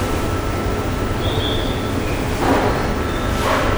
古込 Narita, Chiba Prefecture, Japonia - food court
ambience of the food court at the Narita airport early in the morning. Restaurants and observation desk were still closed. You can hear rumbling coming from a few kitchens as cooks already arrived and do some preparations. (roland r-07)